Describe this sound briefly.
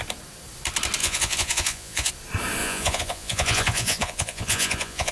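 Typing on a computer keyboard.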